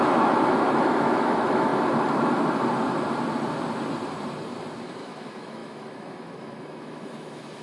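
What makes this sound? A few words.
car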